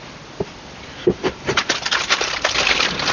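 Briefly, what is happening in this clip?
Cordless driver run in short trigger bursts, driving screws into wood.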